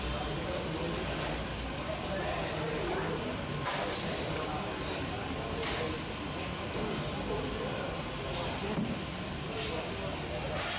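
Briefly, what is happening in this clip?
A liquid sample is drawn from a process sample point into a plastic beaker: a steady hiss of running liquid, with about half a dozen sharp knocks of plastic containers and fittings being handled.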